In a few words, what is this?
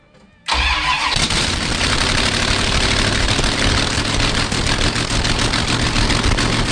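car engine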